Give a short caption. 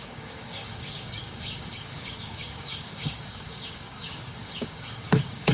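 Steady high-pitched insect buzz with faint repeated chirping.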